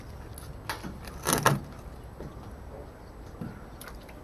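Knife scraping scales off pieces of fish and knocking on a wooden plank: a few short scrapes and taps, the loudest about one and a half seconds in, over a low steady hum.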